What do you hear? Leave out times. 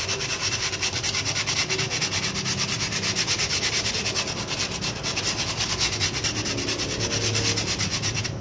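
Styrofoam being sanded by hand.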